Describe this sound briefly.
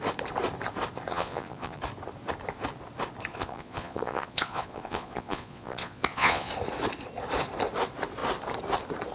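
Ice being bitten and crunched close to the microphone.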